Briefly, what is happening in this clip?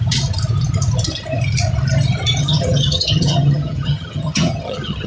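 Kitchen work at a steel food-stall counter.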